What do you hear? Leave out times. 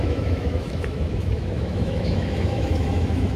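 NS SGMm Sprinter electric multiple unit pulling away.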